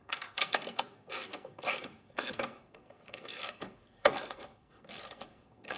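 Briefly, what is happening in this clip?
Hand ratchet with a long 10 mm socket running a nut down onto a bolt.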